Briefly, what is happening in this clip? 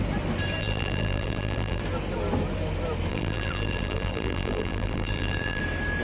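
Engine of a sightseeing road train running with a steady low drone, heard from its open carriage, with people's voices in the background.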